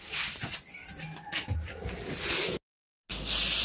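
A stiff coconut-rib broom swishing over a concrete floor in short strokes. The sound cuts out completely for about half a second near the end.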